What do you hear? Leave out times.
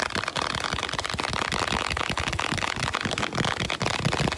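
Rapid fingernail tapping and scratching on a small flat printed object.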